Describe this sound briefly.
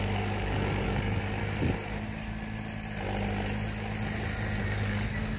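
Heavy diesel earthmoving machinery running steadily, with two short horn toots in quick succession late on.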